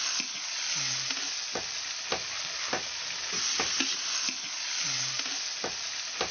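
Julienned carrots sizzling steadily in hot oil in a cast-iron kazan, stirred with a metal skimmer that scrapes and knocks against the pot again and again.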